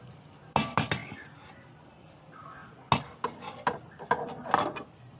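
Aluminium foil wrapper of a block of cream cheese being handled and scraped with a knife over a steel bowl: sharp crinkles and clicks, in a short cluster about a second in and a longer run from about three to five seconds in.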